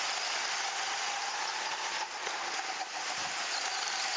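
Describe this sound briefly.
Onboard sound of a go-kart driving at speed: a steady running noise with a faint steady whine.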